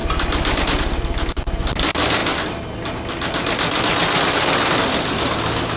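Rapid, even mechanical clatter at about ten beats a second, over a strong low pulsing that drops away about one and a half seconds in.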